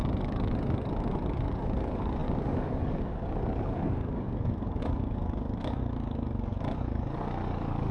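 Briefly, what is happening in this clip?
Honda Rancher 420 ATV's single-cylinder engine running steadily as the quad drives through deep snow.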